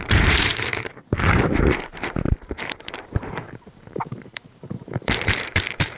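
Chickens pecking and scratching at feed right against the camera: rustling, scraping and crunching up close, with a quick run of sharp pecking taps near the end.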